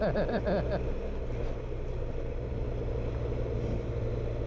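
Motorcycle engine running steadily under way, with road and wind noise. A person's voice is heard briefly in the first second.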